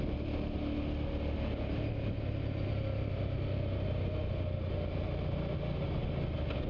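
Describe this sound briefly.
Hyosung Aquila GV650i V-twin motorcycle engine running under way, heard from on board.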